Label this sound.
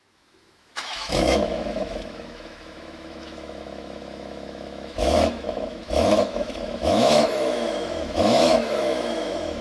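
car engine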